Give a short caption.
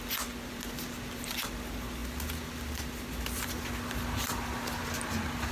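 Oracle cards being handled and shuffled in the hands.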